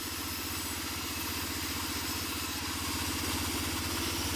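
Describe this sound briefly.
Sawmill band saw running, driven by an engine with a steady pulsing drone.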